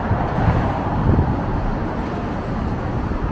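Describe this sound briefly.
Street ambience of road traffic passing on a city street, a steady low rumble that swells as vehicles go by, with wind buffeting the microphone.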